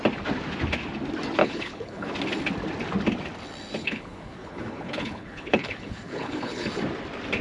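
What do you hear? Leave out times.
Water splashing and slapping against a small fishing boat's hull, with irregular knocks and rattles.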